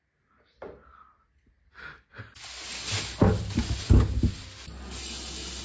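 Whole cod dropping out of a plastic bag into a stainless steel sink with a few heavy thuds and bag rustling, followed by the tap running steadily over the fish.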